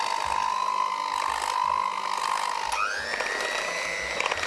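Electric hand mixer running in a stainless steel bowl, beating cake batter, with a steady motor whine. About three seconds in it is switched to a higher speed and the whine jumps up in pitch.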